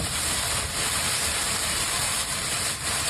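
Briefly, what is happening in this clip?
Food sizzling in a frying pan.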